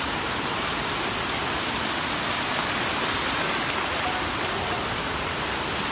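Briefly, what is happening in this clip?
Muddy floodwater rushing across a road in a steady, unbroken wash of water noise.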